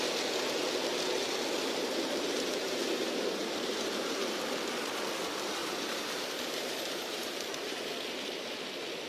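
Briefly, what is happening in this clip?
G scale model freight cars rolling past on garden railway track, a steady rumble of wheels on rails.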